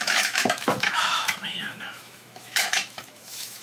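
Small hard objects clattering and clinking as someone rummages through a container, searching for a tape measure. There is a dense run of clatter in the first second and another short clatter about three seconds in.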